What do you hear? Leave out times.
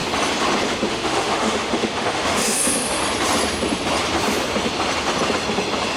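Freight train of loaded container wagons passing close by, its wheels clattering over rail joints in a dense, steady rumble.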